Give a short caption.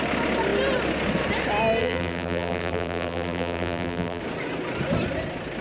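Mercedes-Benz Unimog truck's diesel engine running as it pulls out and drives past, its pitch rising and falling as it moves off.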